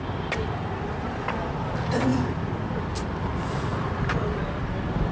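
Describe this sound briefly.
Outdoor ambience with a steady hum of road traffic in the background and a few scattered short clicks.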